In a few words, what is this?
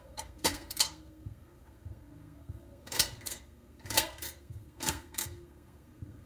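pull-chain switch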